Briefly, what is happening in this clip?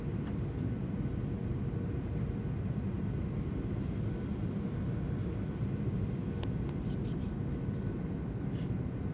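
Cabin noise of a Boeing 737-700 on final approach: the steady roar of airflow and its CFM56-7 turbofan engines.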